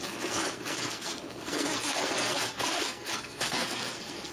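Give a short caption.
A Loungefly mini backpack being handled and unzipped: a zipper running and the packing material inside rustling.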